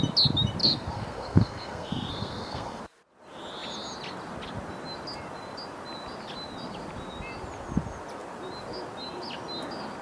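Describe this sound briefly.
Tits singing and calling.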